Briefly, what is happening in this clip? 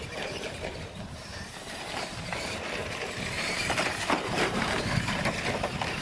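Radio-controlled monster trucks racing on a dirt track.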